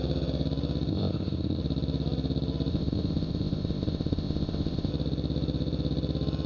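Snowmobile engine idling steadily, with an even, fast pulse.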